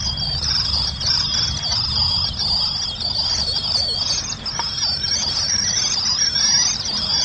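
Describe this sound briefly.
Common swift nestlings peeping continuously and shrilly.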